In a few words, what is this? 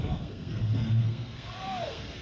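wind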